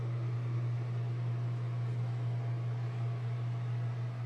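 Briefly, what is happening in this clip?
A ventilation fan running.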